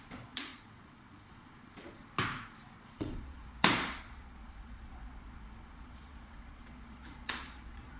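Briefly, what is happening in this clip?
Thin plastic frame strips being handled and set down on a canvas print on a table: about six short, sharp clacks at uneven intervals.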